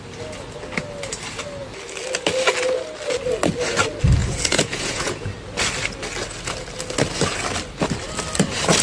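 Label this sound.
pigeon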